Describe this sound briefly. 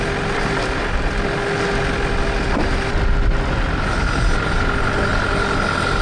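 Diesel engines of a log truck and a Takeuchi mini excavator running.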